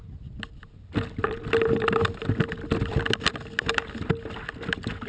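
Water slapping and gurgling against a sit-on-top kayak's hull close to the microphone, with many irregular knocks, growing louder about half a second in. A steady hum runs under it.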